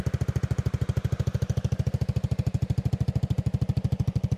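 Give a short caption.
A go-kart's 250cc single-cylinder, water-cooled engine idling steadily, an even, rapid beat of firing strokes.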